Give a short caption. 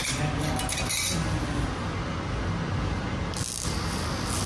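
A small metal test plate clinks and scrapes as it is handled and set down on a hard stone floor, a few short sharp clicks, with a steady low hum from the air-cooled laser cleaning machine underneath.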